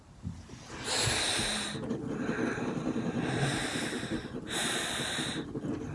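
Pencil scratching on drawing paper, with about three breaths through the nose close to the microphone, each about a second long. The breaths are the loudest part.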